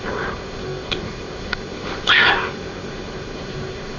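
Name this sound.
child voice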